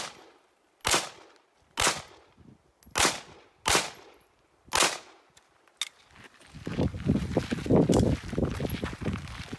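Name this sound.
pistol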